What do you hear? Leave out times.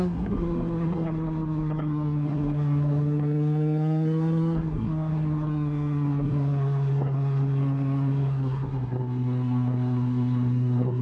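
Ford AU Falcon's inline-six engine note through extractors, a high-flow cat and a 2.5-inch catback exhaust with a centre muffler. It climbs in pitch under acceleration, falls away slowly as the car slows, climbs again and falls again.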